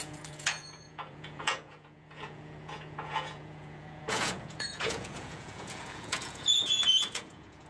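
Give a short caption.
Irregular metallic clanks and knocks on the steel deck plates of a car-hauler trailer, over a steady low hum that drops out briefly a few times.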